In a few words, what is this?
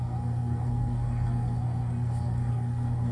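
hum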